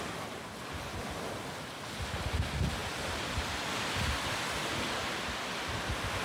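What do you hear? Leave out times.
Small ocean waves breaking and washing up a sandy shore, a steady surf wash, with gusts of wind buffeting the microphone now and then.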